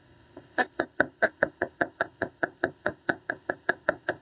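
Oil pastel tapped rapidly onto paper to make pointillism dots, an even run of short taps at about five a second after a brief pause at the start.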